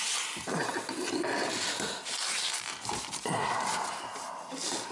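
Irregular rubbing and scraping as an arm works in under a dishwasher, among its wiring and junction box, with a person's strained breathing. It comes in several short noisy bursts.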